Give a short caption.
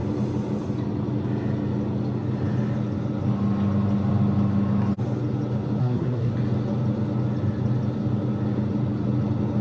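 Steady hum and rush of an auger-fed eco-pea coal boiler's burner blower running, with the fire burning in the firebox.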